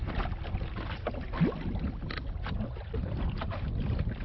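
Wind buffeting the microphone in a steady low rumble, with small waves splashing and slapping irregularly against the hull of an Optimist sailing dinghy under way.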